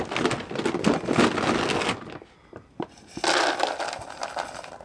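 Dry cat food kibble being scooped from its bag into a plastic container: crunchy rattling and rustling in two spells, with a short pause between them about two seconds in.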